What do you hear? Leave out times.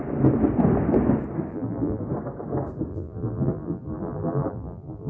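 Thunder from a very close cloud-to-ground lightning strike.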